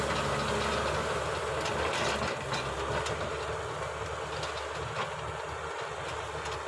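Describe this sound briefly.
Kubota M6040 tractor's four-cylinder diesel engine running under load while pulling a disc plow through dry soil.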